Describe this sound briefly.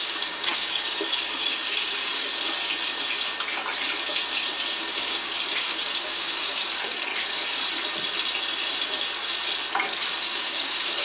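Kitchen faucet running a thin, steady stream of water into a stainless steel sink, splashing over an African grey parrot bathing under it.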